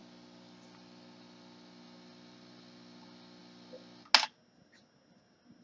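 A steady low electrical hum made of several tones, cut off abruptly by a sharp click near the end, leaving only a faint high-pitched whine.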